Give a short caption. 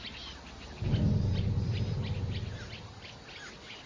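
Small birds chirping repeatedly in the background.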